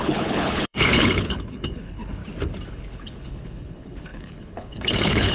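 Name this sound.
boat motor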